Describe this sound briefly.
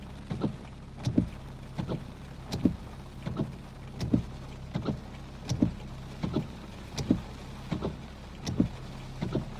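Inside a stopped car with the engine idling as a steady low hum.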